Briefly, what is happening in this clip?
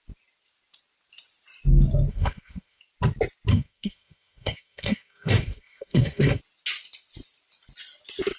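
Laptop parts being handled and fitted back together during reassembly: irregular small clicks, taps and knocks of plastic and metal.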